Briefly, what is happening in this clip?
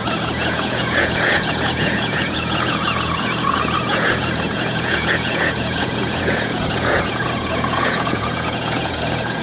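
Fishing reel being wound in steadily as a hooked fish is brought up, faint under a steady outdoor hiss, with a few soft clicks.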